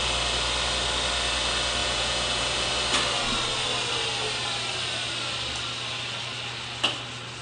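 Reid surface grinder's spindle motor running with a steady whine, switched off with a click about two and a half seconds in, then coasting down, its pitch falling as the sound fades. A sharp knock near the end.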